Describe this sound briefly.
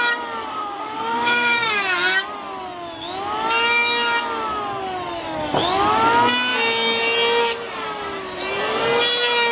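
A few knocks of wood being handled.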